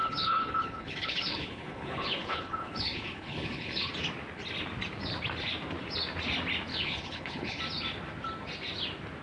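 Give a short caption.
Many small birds chirping in quick, overlapping calls, with a thin steady whistling note that comes and goes.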